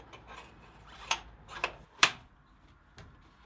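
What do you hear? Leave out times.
An air filter housing being worked into place and strapped down in a van's engine bay: rubbing and scraping of the canister against surrounding parts.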